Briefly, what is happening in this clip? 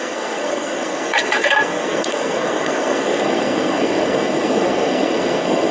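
A wooden spatula taps the rim of a small aluminium camp pan several times.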